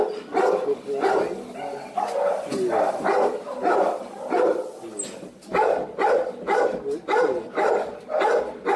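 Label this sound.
dog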